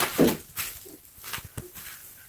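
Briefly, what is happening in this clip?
Young poodle puppies stirring in a litter heap with soft grunts and shuffling.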